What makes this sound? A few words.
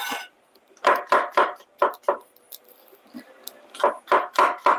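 kitchen utensil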